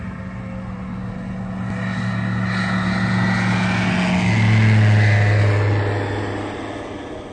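Single-engine light aircraft's propeller engine at full power. It grows steadily louder as the plane comes closer, peaks about halfway through as it passes with a drop in pitch, then fades away.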